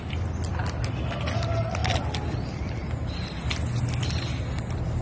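A macaw cracking and chewing a peanut in its beak: irregular sharp cracks and crunches of shell, over a steady low background hum.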